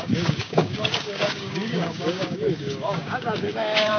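Voices of several people talking in the background, with scattered short clicks and knocks.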